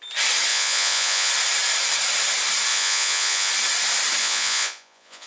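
Cordless drill boring a pilot hole into MDF board, running steadily for about four and a half seconds and then stopping.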